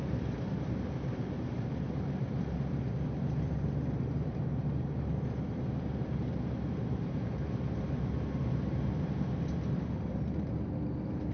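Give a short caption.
Inside a Neoplan Starliner coach under way: the MAN D2066 turbo-diesel engine running steadily, with road noise and interior parts rattling.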